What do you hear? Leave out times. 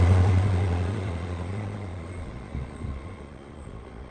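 GWR Class 43 High Speed Train with diesel power cars passing close and running away on jointless track.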